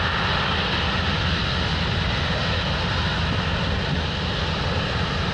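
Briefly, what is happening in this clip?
Claas Lexion 770 combine harvester running as it cuts wheat.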